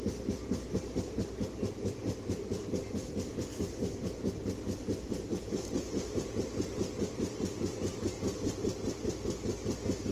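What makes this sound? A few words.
train wheel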